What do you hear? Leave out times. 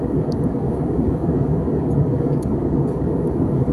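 Steady cabin noise of an airliner in flight: a low, even rush of engines and airflow heard from inside the cabin.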